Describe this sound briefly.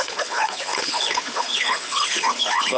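A litter of young puppies whimpering and squealing: many short, high, rising cries overlapping one another.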